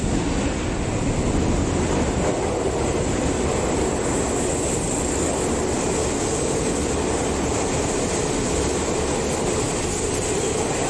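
Eight-car subway train, a Toei 6500-series set, approaching through the tunnel and running into an underground platform: a steady rumble of wheels and motors with hiss, echoing in the station.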